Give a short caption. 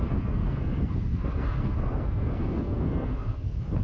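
Steady wind rushing and buffeting the microphone while a downhill mountain bike runs fast down a wet trail.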